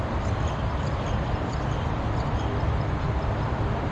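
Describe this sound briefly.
Wind buffeting the microphone outdoors, a steady low rumble and hiss.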